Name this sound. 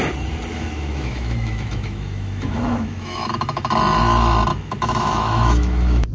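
ute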